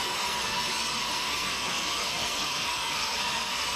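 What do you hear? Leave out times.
Large band sawmill running steadily as its blade cuts lengthwise through a meranti log, a continuous hiss with a thin steady whine.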